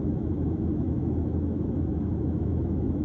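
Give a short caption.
Steady low rumble of jet engines and rushing air heard inside the cabin of a Boeing 737 airliner climbing after takeoff.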